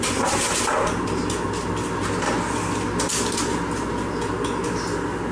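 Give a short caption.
A few soft knocks and scrapes from hands pressing pretzel crumbs into a metal springform pan, over a steady low hum.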